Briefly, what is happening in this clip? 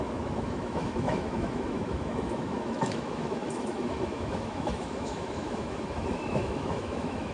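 Indian Railways passenger train running along the track, heard from the side of a moving coach: a steady rumble of wheels on rail with occasional faint clicks.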